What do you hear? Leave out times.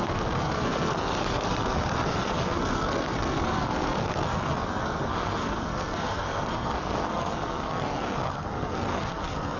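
Air rushing over the microphone of a small camera riding on an unpowered flying-wing glider in flight.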